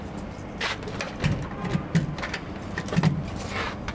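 Keys jangling and clicking in a door's deadbolt as it is locked: a run of sharp metallic clicks and rattles in several clusters, over a steady low hum.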